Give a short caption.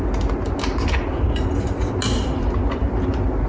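Hands handling a plastic wireless computer mouse while changing its battery: scattered light clicks and taps.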